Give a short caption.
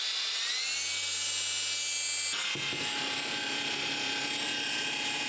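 SPTA 12V mini cordless dual-action polisher with a 3-inch pad and 8 mm throw, running free with the pad turned up.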